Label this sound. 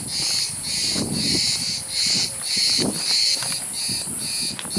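cicada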